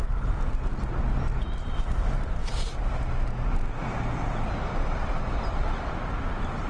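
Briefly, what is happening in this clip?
Wind buffeting the microphone: a loud, steady low rumble that rises and falls in gusts.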